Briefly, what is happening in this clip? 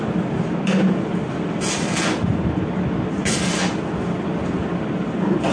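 Stick (arc) welder tack-welding steel.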